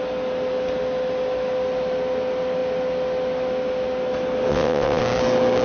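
Steady machine hum with a clear mid-pitched whine. About three-quarters of the way through, a louder whirring comes in with a deeper hum beneath it, as another motor or fan starts up.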